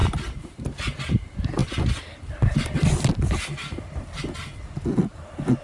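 Irregular knocks, taps and rubbing from a phone camera being handled on a hand-held pole, each knock with a dull low thud under it.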